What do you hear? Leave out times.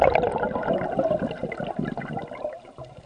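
Scuba diver breathing out through a regulator underwater.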